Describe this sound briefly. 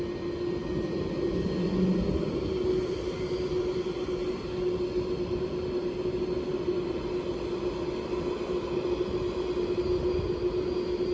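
Boeing 747 freighter's jet engines at taxi power.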